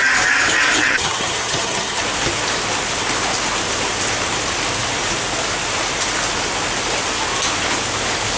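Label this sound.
duck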